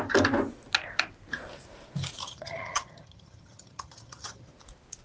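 Crepe paper petals being handled and pressed onto a paper flower by hand: irregular crinkling and rustling with small crisp clicks, busiest in the first three seconds.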